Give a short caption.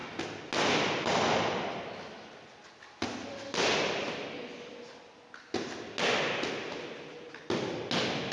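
Gloved punches landing on focus mitts: about a dozen sharp smacks, often in quick pairs, each ringing on in a large echoing hall.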